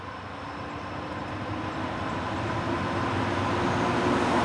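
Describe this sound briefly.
An EMD diesel freight consist led by an SD70MAC, whose 16-cylinder two-stroke engine grows steadily louder as the locomotives approach.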